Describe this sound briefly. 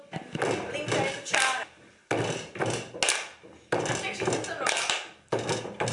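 A group of voices chanting in a steady rhythm together with hand claps and thumps.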